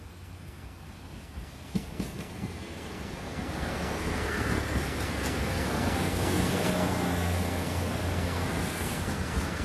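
Taiwan Railways DR3000 diesel multiple unit pulling into a station, its diesel engines droning and its wheels running on the rails. It grows louder over the first half as the cars come alongside and then holds steady, with a couple of sharp clicks about one and a half seconds in.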